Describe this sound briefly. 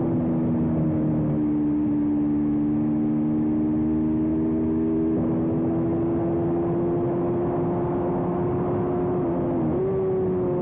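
Small-displacement racing motorcycle engine held at high revs under the onboard camera.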